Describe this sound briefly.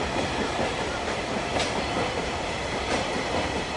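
Japanese level-crossing bell ringing in a steady, fast repeating ding.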